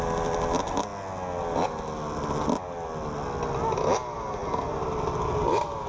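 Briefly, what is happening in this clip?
Yamaha YFZ450 sport quad and dirt bike engines revving up and down through the gears as they ride close together, with wind noise on the microphone.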